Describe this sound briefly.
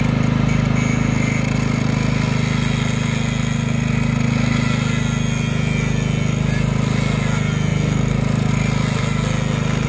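Electric angle grinder cutting through the bolts of an excavator track shoe that have seized and will not come undone, a continuous grinding with a couple of brief lulls.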